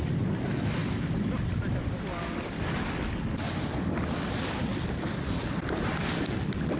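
Wind buffeting the microphone over choppy sea, with water lapping and splashing.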